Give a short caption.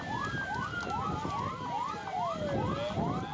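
Two emergency-vehicle sirens sounding together.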